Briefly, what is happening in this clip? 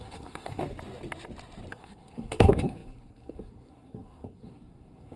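Handling noise from a camera strapped to a moving dog's chest: quick clicks, footfalls and fur rubbing against the housing.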